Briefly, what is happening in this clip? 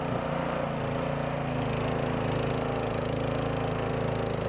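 Mud Buddy longtail mud motor on a canoe running steadily at high throttle, pushing the boat through water only an inch or two deep.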